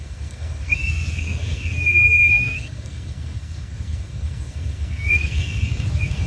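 Two long, steady whistled notes: the first comes about half a second in and lasts about two seconds, and a shorter one follows a few seconds later. A low rumble runs under them throughout.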